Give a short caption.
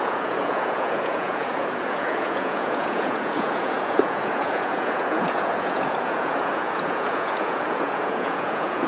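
Steady rushing noise of open water.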